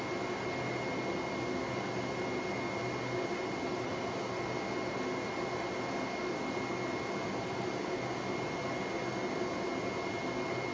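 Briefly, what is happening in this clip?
AOKE CNC flatbed cutting plotter running as it kiss-cuts a printed vinyl sticker sheet: a steady machine drone with a constant high whine over it, from the vacuum hold-down bed's blower and the moving cutting head.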